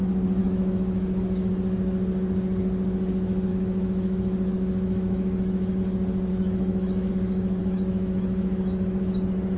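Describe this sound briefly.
Factory machinery running steadily, a loud constant hum with fainter higher tones above it.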